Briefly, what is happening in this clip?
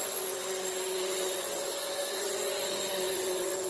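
Hoover PowerDrive Swivel XL (UH75110) upright vacuum running steadily, its motor giving a steady whine. A slight squeal from the stretch belt driving the brushroll can be heard, which the owner takes as a sign that the belt is starting to stretch on a fairly new machine.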